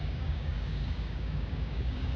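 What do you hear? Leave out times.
Steady low rumble of a moving road vehicle, engine and road noise heard from on board.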